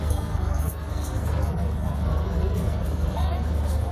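A steady low machine hum, like a running engine or generator, with faint voices of people talking in the background.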